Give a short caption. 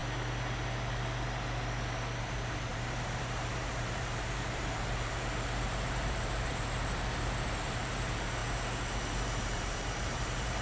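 A 3.4 m radio-controlled EC135 scale model helicopter in flight, heard from a camera mounted on its body. Its engine gives a steady high whine over loud rotor and wind noise.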